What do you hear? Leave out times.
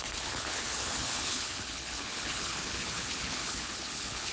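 Dry yellow rice poured from a bag into a saucepan of boiling coconut water and chicken broth: a steady, rain-like patter of grains falling into the bubbling liquid.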